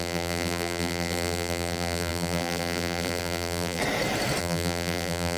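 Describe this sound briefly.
Electric hand mixer running steadily, its beaters whirring through cake batter in a bowl, with a thin high whine.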